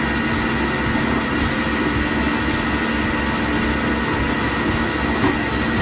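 Rollback tow truck's engine and hydraulics running steadily while the winch draws a Volkswagen GTI up the bed: a steady high whine over a low engine drone.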